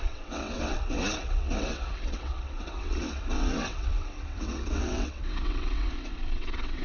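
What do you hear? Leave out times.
Dirt bike engine revving up and down again and again as the throttle is worked along a tight trail. A steady low rumble runs underneath, with a few sharp knocks.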